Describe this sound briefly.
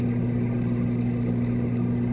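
Steady low electrical hum of reef-aquarium pumps, carried through the water to the submerged camera. It holds unchanged, with no other sounds rising above it.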